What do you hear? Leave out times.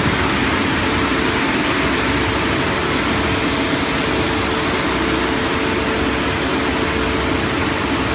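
Trailer-mounted REED concrete pump running steadily while pumping cement mortar grout: a continuous engine drone with a faint steady whine above it.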